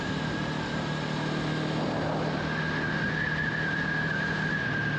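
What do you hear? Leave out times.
Honda Rebel 500's parallel-twin engine running under way, with wind and road noise.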